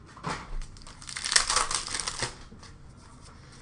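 Wrapper of a 2020-21 Upper Deck SP Authentic hockey card pack being torn open and crinkled by hand. There is a short rustle about half a second in, then a longer, louder crinkling in the middle, then quieter handling.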